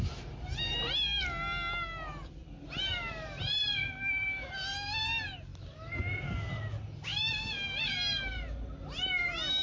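Several kittens meowing over and over, eight or nine rising-and-falling calls, some overlapping, as they beg for food.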